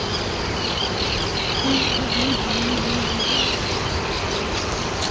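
Steady rushing noise of wind and choppy water, with faint high chirping between about one and four seconds in and a faint low wavering hum through the middle.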